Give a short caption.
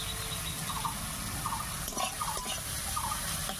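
Chopped tomato and onion sizzling steadily in hot oil in a metal kadai while a metal spatula stirs them.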